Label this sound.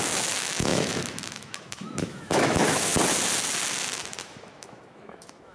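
fireworks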